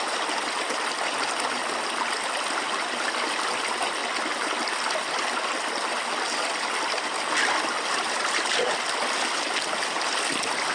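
Water running steadily through and past a beaver dam of piled sticks, a continuous stream-like rush.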